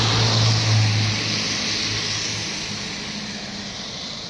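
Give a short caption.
A motor vehicle passing close by on a wet road.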